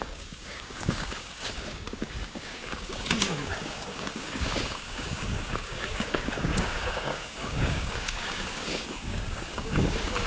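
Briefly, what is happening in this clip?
YT Jeffsy mountain bike riding down a dirt woodland trail: tyres on dirt and leaf litter, with the bike knocking and rattling over bumps.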